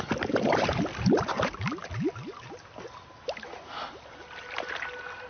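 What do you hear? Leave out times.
Bubbles gurgling up through still pond water.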